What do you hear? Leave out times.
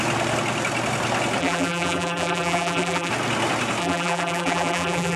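Zoomlion 4LZ-5.0 tracked rice combine harvester running steadily as it cuts standing rice, its diesel engine and machinery making a continuous drone.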